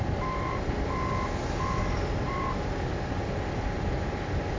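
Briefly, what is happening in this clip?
Diesel engines of a wheel loader and a dump truck running.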